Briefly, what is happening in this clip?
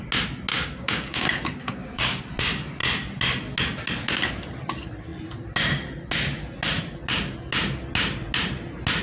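Hand hammer forging a red-hot steel double axe head on an anvil.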